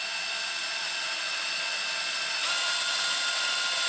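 Cordless drill spinning the drive of a rebuilt late-1960s/early-1970s VW Beetle speedometer on a bench test run: a steady whirring whine that steps up louder and faster about two-thirds of the way through as the needle climbs.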